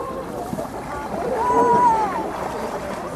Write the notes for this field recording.
Ukraine / Vinnytsia / project Alley 12,7 / sound #4 / beach near the water